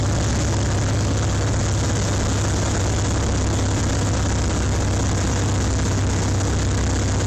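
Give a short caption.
Cessna 180's six-cylinder Continental O-470 engine and propeller running steadily in flight, heard loud from inside the cockpit.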